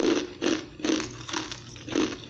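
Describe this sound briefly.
Close-up chewing of a mouthful of fluffy, flaky frozen ice.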